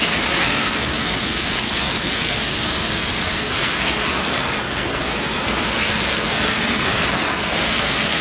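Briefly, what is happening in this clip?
Steady rushing hiss of a truck-mount carpet extractor's vacuum pulling air and water up through a Rotovac Bonzer cleaning tool as it works across the carpet, with a faint low hum underneath.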